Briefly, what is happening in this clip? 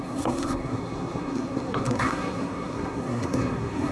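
Chef's knife chopping an onion on a plastic cutting board.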